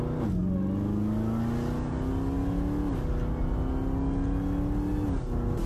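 Dodge SRT Hellcat's supercharged V8 heard from inside the cabin, accelerating along the road: the engine note climbs slowly and drops back at upshifts about half a second in, midway, and again near the end.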